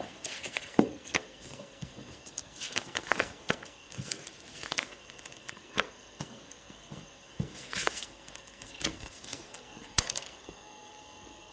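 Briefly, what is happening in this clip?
Paper instruction leaflets and cardboard box inserts being handled and unfolded.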